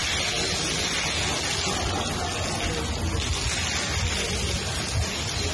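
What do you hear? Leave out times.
Water from a garden hose held in an elephant's trunk splashing steadily onto the elephant and the wet floor, a rain-like spatter.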